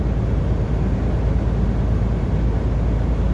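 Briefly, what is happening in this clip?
Steady low road and engine rumble heard from inside a moving vehicle's cabin while driving on the highway.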